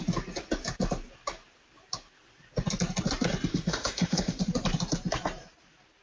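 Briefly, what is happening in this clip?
Typing on a computer keyboard in several bursts of quick keystrokes, a chat message being written.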